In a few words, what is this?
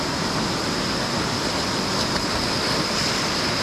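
river rapids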